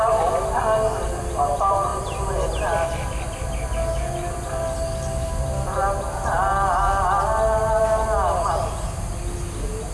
Tambon Hang Dong, Amphoe Hot, Chang Wat Chiang Mai, Thailand - Fahrender Händler Chom Thong bei Puh Anna
A pedler driving by in some distance from Puh Annas guesthouse, resonating nicely in the natural sounds of the surrounding.